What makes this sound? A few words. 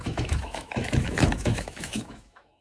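movement noise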